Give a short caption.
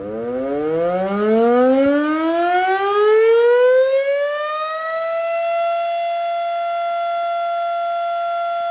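Erick mechanical fire siren sounding its noon test blast.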